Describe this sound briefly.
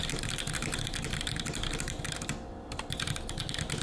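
Fast, continuous typing on a custom 65% mechanical keyboard with a cast clear-resin case, carbon fiber plate and unlubed Punchy black linear switches (Gateron all-milky housings).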